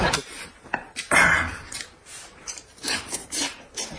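Eating noodles from a bowl of broth: one loud slurp about one and a half seconds in, then a run of short, quick clicking chewing sounds.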